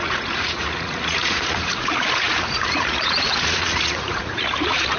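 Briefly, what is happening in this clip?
Waterside sounds: water splashing and lapping.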